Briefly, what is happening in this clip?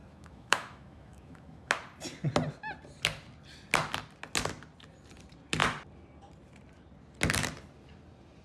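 A monkey banging a red flip phone against a granite countertop. The sharp, hard knocks come singly and in quick runs of several, a dozen or so in all.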